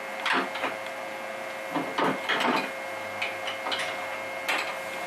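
A few scattered light metallic clicks and knocks as a chrome aluminum water pump and its bolts are handled and fitted against a small block Chevy's engine block.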